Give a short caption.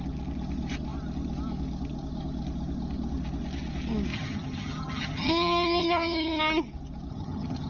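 Steady low drone of a car engine idling, heard from inside the cabin.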